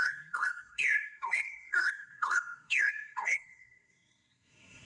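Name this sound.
bird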